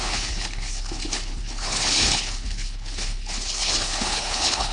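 Brown kraft packing paper rustling and crinkling as it is handled and pulled out of a cardboard box, loudest about two seconds in. A steady low electrical hum runs underneath.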